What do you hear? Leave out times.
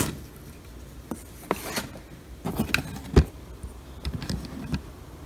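Handling noise from a small diecast model truck and the camera being moved around by hand: scattered clicks, scrapes and rubbing.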